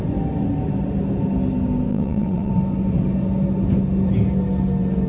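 SMRT C151 metro train running, heard from inside the carriage by the doors: a steady rumble and hum, with thin motor whines that glide down in pitch as the train slows.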